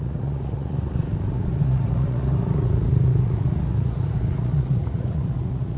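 Low engine rumble, as of a motor vehicle running, swelling over the first couple of seconds and easing a little after about five seconds.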